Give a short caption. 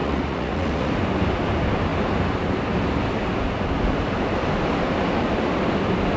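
Ocean surf washing and breaking among the rocks of a rocky shore, a steady rush that swells and eases.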